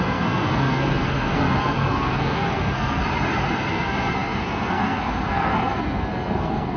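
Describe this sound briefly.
LA Metro light rail train running through an underground station: a steady rumble and hum, with faint high tones above it.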